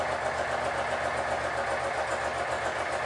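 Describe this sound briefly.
Honda VTX 1800's large V-twin engine idling steadily.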